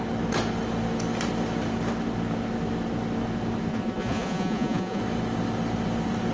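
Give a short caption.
Steady mechanical hum of a running appliance, with a few scattered clicks and knocks.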